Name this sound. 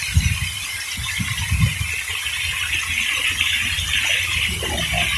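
fountain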